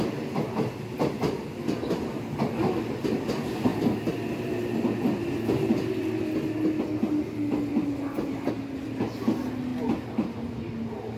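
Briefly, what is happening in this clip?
Electric trains running past a station platform. First a JR 313-series train runs by on the far tracks with a steady rushing noise.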